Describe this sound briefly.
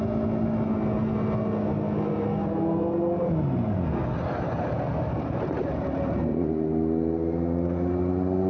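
Sport motorcycle engine running at road speed.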